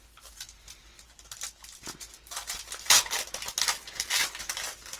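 Foil wrapper of a trading-card pack being torn open and crinkled by hand: light handling at first, then a run of crackly tearing from about halfway through.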